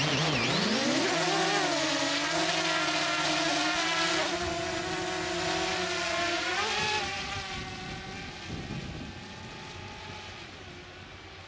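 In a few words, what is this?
engine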